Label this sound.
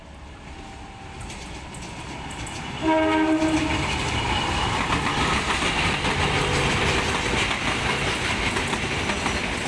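train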